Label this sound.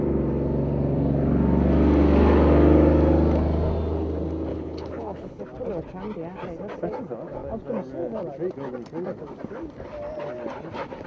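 vehicle engine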